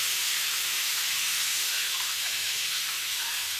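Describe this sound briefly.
Whole frogs deep-frying in oil in a large wok, the oil sizzling steadily, with a low hum beneath.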